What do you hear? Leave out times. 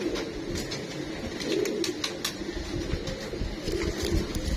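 Domestic pigeons cooing.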